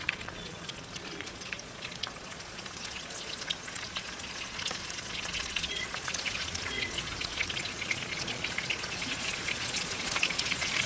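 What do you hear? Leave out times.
Small masala-marinated fish shallow-frying in hot oil in a pan, a dense sizzle full of fine crackles that grows steadily louder.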